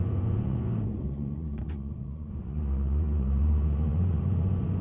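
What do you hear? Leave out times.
2002 Dodge Ram 2500's 5.9 Cummins straight-six diesel heard from inside the cab, running steadily at low speed.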